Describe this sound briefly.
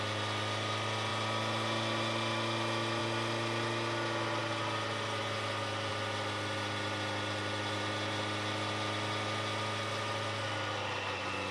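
Motorcycle engine running under way, its pitch rising and falling gently with the throttle.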